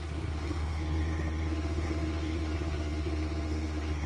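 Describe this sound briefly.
2016 Suzuki SV650's 645 cc V-twin engine through its stock silencer.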